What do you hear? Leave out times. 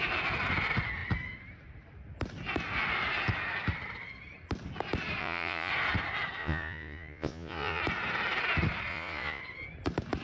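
Aerial firework shells bursting in a display.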